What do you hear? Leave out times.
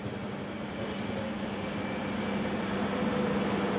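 Hunter railcar, a two-car diesel multiple unit, approaching and passing close by.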